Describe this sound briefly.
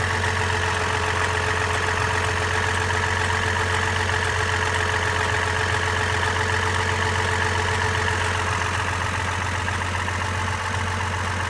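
2003 Chevrolet Trailblazer's 4.2-litre inline-six idling steadily with its serpentine belt cut off, a little throaty because its rear exhaust has been ripped off.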